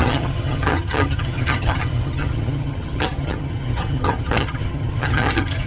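Sany excavator's diesel engine running steadily under a dense low hum, with a dozen or so irregular knocks and clanks from the working machine spread through.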